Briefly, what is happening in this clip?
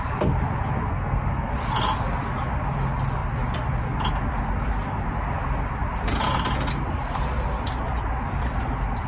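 A glass set down on a wooden table.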